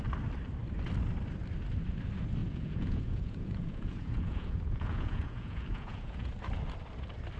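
Wind buffeting the camera microphone as a mountain bike rolls fast down a dirt trail, with the rumble of tyres on the trail surface and a few light knocks and rattles from the bike.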